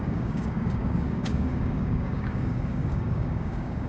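Steady city road traffic from a wide multi-lane street, a continuous low rumble of passing cars.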